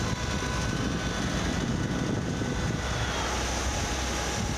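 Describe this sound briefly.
Strong wind buffeting the microphone over the steady hum of an engine.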